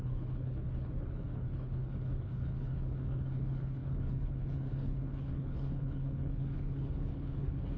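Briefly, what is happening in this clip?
2021 VW Passat 2.0 TDI four-cylinder turbodiesel (122 hp) accelerating hard, heard from inside the cabin over road and tyre noise.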